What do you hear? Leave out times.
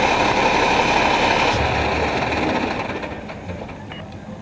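FDNY ladder fire truck rolling slowly past close by, a steady heavy noise of its engine and tyres.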